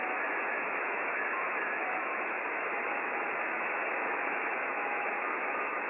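Audio stream from a 10 GHz WebSDR receiver (satellite LNB and software-defined radio): steady receiver hiss cut off above a narrow passband. A few faint, brief tones at changing pitches sound now and then within the noise.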